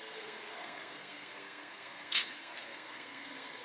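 Galvanized steel framing brackets clinking as they are handled: one sharp metallic clink a little past halfway and a fainter one just after, over a steady background hum.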